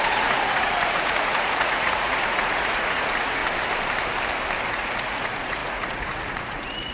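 Arena crowd applauding for figure skaters, the clapping slowly dying down.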